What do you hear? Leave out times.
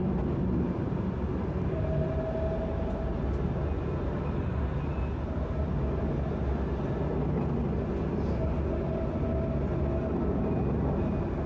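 Dubai Tram running, heard from inside the car: a steady rumble from the wheels on the rails.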